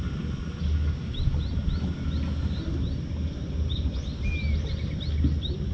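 Cat purring while being stroked, a low rumble that swells and fades about once a second with its breathing. Over it, a bird repeats short, high rising chirps about twice a second from a second or so in.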